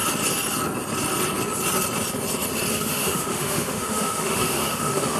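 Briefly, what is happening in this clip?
Fire burning: a faint hiss.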